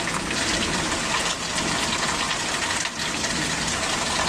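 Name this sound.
rain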